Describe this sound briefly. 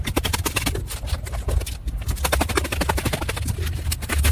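A long-handled garden hand tool hacking at weeds and soil in a rapid, uneven run of strikes.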